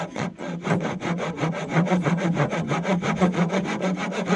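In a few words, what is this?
saw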